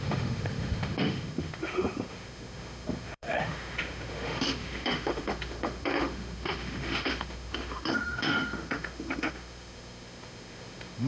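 China teacups and saucers clinking on a table: a run of sharp clinks with short ringing, busiest in the middle and tailing off near the end.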